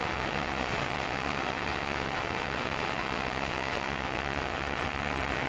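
Rain falling steadily, an even hiss, with a low rumble of traffic on the wet streets below.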